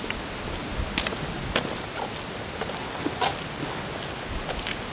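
Footsteps on a gravel-strewn road: short, irregular scuffs and crunches, a few of them louder, over a faint steady high-pitched whine.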